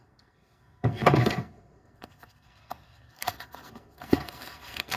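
A cardboard box being opened by hand. There is a short, loud tearing sound about a second in, then small clicks and rustling of cardboard as the lid is lifted.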